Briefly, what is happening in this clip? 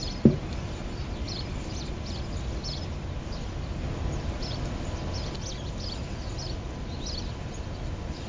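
Background ambience of birds chirping, with short high chirps scattered throughout over a low steady rumble.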